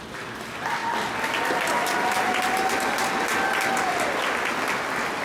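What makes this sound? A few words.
crowd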